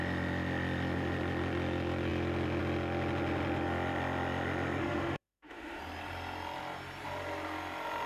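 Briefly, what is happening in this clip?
DeWalt jigsaw running and cutting through plywood along a curved line, a steady motor sound with the blade rasping through the wood.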